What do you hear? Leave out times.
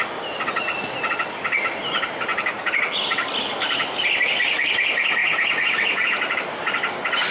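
Yellow-vented bulbul calling in short staccato notes, repeated throughout.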